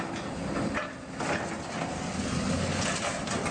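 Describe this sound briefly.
Hyundai tracked excavator's diesel engine running steadily while its bucket crunches through wood and metal demolition debris, with many sharp knocks, cracks and clatters of breaking and falling material.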